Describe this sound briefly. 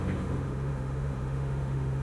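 Yamaha XJ6's inline-four engine running at a steady cruising speed while the motorcycle rides a dirt road, its steady drone blended with road noise.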